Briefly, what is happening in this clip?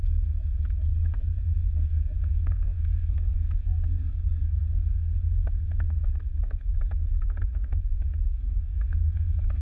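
A Jeep driving slowly along a wet gravel road, heard from its hood.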